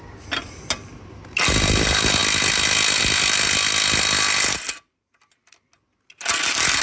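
Hercules 20V cordless impact wrench hammering a bolt tight in a bench vise. The loud rapid hammering starts about one and a half seconds in and runs for about three seconds, then stops suddenly. A second short burst of hammering follows about a second and a half later.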